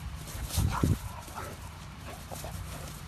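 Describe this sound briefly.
Great Dane puppy playing with a newspaper on a lawn.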